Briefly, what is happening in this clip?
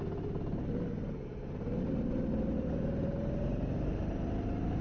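Go-kart engine heard from on board the kart, its pitch rising and falling through the corners.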